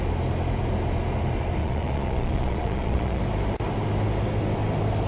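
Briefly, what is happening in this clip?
Light propeller airplane's piston engine and propeller in flight, heard inside the cabin as a loud, steady drone with a low hum.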